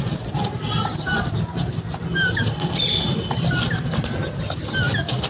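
Indian ringneck parakeets giving faint, short squeaky chirps during mating, a string of them scattered irregularly, the loudest about two and a half seconds in, with a few soft clicks.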